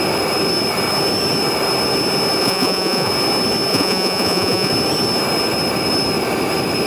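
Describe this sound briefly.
Onboard camera audio of a small electric FPV airplane in flight.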